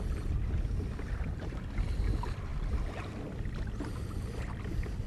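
Wind rumbling on the microphone of a kayak at sea, with a faint wash of water against the hull.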